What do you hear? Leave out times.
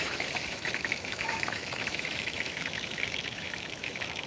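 Karimeen (pearl spot) fish deep-frying in hot coconut oil in a large metal wok: a steady sizzle and bubbling of the oil.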